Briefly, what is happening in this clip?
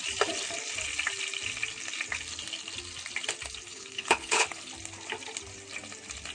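Hot oil sizzling in a pan while curry leaves and green chillies are stirred through it with a steel ladle, with a few sharp clicks and knocks.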